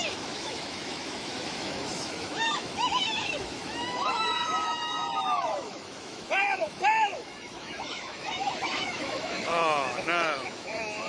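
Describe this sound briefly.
Floodwater rushing and churning over a low-head dam, a steady roar of water throughout.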